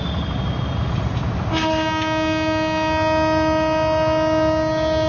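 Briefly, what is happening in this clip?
Steady low background noise with small scattered sounds.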